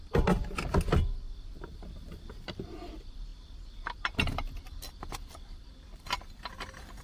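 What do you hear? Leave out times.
Cookware and utensils being handled on a small counter: scattered clinks, taps and light scrapes of metal and enamelware.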